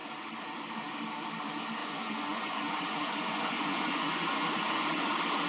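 A steady hissing drone with a few faint humming tones in it, slowly growing louder.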